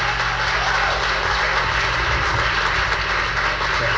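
Audience applauding steadily in a hall, with a steady low hum underneath.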